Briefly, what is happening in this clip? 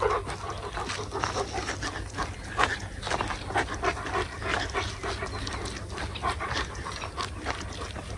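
German shepherd dog panting, faint, with soft footsteps on a dry dirt road.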